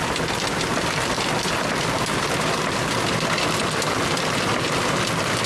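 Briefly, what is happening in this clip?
Torrential rain drumming on a car's roof and windscreen, heard from inside the moving car as a dense steady hiss of countless drop ticks.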